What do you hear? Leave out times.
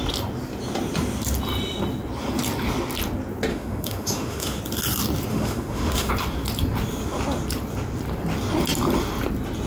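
Close-up eating sounds: crisp crunching bites and wet chewing, as of raw onion and rice eaten by hand, in irregular clicks throughout.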